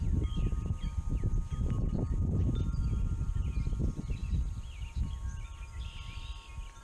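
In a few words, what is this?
wind chime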